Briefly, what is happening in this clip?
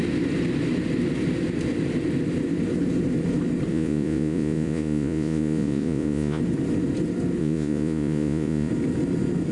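Steady low rumble inside the cabin of a Boeing 787-8 airliner taxiing on the ground, with a few faint clicks.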